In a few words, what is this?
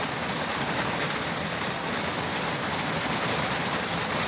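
rain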